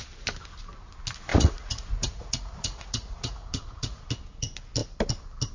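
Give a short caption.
Wood campfire crackling.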